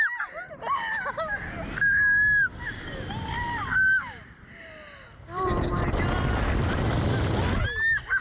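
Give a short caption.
Two young women screaming, shrieking and laughing on a reverse-bungee Slingshot ride, in a string of high held screams and short yelps. Between the screams, gusts of wind rush over the microphone as the capsule swings.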